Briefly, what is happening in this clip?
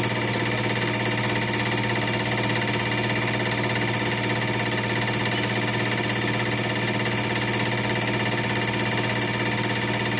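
Common-rail injector test bench running steadily with a Bosch piezo injector under test: a constant machine drone with several fixed humming tones.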